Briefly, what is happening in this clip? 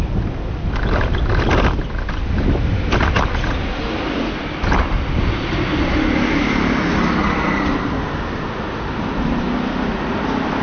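Road traffic heard from a moving bicycle, with wind on the camera's microphone.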